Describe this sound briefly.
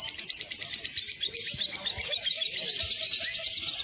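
Lovebird singing a rapid, unbroken chattering trill of high chirps.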